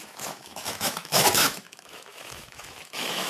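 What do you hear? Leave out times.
Thin clear plastic wrapping crinkling and rustling as it is pulled off a boxed machine and bunched in the hands, in irregular loud bursts.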